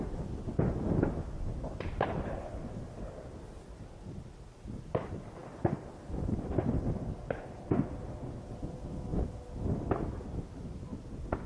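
Distant shotgun shots from duck hunters echoing across a lake: about a dozen sharp reports at irregular intervals, some in quick pairs, each trailing off in an echo.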